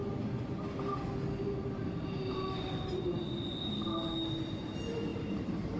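Double-stack container cars of a CSX intermodal freight train rolling past: a steady rumble of wheels on rail, overlaid with wheel squeal as the cars come off the wye curve. The squeal is several shifting, drawn-out tones, the shrillest a high whine from about two to four and a half seconds in.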